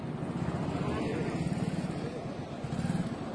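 Steady engine noise from motorcycles and road traffic, with a low hum throughout.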